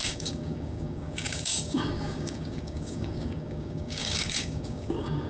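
Kitchen scissors snipping through napa cabbage kimchi: about four separate cuts, the loudest a little under one and a half seconds in.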